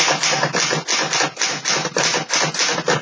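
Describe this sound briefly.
1955 Underwood Jewel manual typewriter being typed on in fast, continuous runs of key and typebar strikes.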